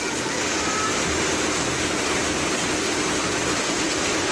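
Heavy rain falling steadily, an even dense hiss.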